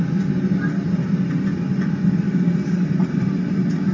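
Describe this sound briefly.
Recorded jet airliner cabin noise played back through a speaker: a steady low drone.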